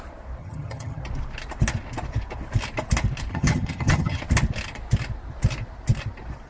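Kick-starting a WSK 175 Kobuz's two-stroke single-cylinder engine: irregular clattering knocks from the kick lever and the engine turning over without catching, starting about two seconds in.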